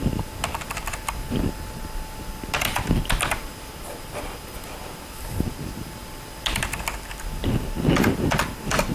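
Typing on a computer keyboard in short bursts of keystrokes: a few about a second in, a quick cluster near three seconds, and a longer run from about seven to nine seconds.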